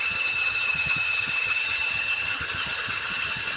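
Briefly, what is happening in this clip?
Scans SC5200 20-volt brushless SDS rotary hammer drilling into a concrete slab with a 3/8-inch masonry bit, hammering steadily under a high motor whine.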